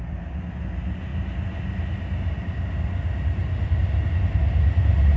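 CSX diesel freight locomotives approaching, their engine rumble growing steadily louder, with a steady high whine above it.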